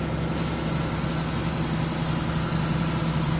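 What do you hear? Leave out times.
Excavator with a RaMeC pile-driving head running steadily, its diesel engine and hydraulics giving a constant low hum.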